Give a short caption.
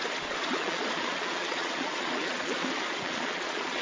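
River water flowing over shallows: a steady rushing of running water.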